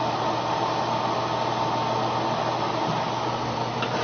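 Small oscillating tower desk fan running steadily: an even rush of air with a faint steady whine.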